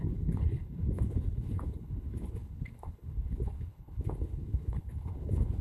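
Footsteps on a concrete pad, a faint tick about every half second, under a low rumble of wind on the microphone.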